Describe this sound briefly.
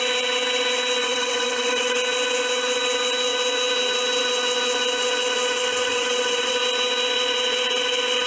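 Chinese variable-speed mini lathe running at steady speed, its motor and headstock gears giving a constant high whine, while a boring bar takes a tiny finishing pass inside a brass part.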